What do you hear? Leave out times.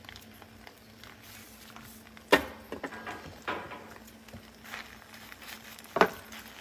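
Liquid sizzling and bubbling in a frying pan around a foil packet. A few sharp knocks of a utensil against the pan cut through it.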